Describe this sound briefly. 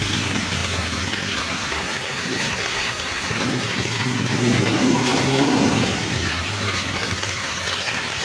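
Street traffic.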